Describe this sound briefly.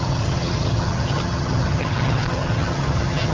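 Steady low engine and traffic rumble heard from inside a car creeping along in slow traffic.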